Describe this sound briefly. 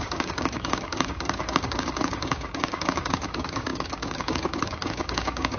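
Treadle sewing machine stitching steadily, a fast, even run of needle clicks as it punches through water-soluble paper stabilizer held in a hoop. Sewing on the paper is a lot noisier than sewing on fabric.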